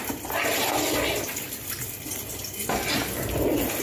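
A spatula stirring and folding cooked rice and chicken in a metal pot, in two rough strokes about three seconds apart.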